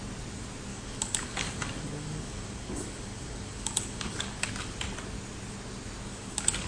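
Computer keyboard keys clicking in short clusters every second or two as shortcut keys are pressed, over a low steady hum.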